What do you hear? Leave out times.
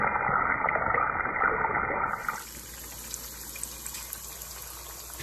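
Breaded crappie and tater tots frying in hot peanut oil in a stovetop pan, a dense crackling sizzle.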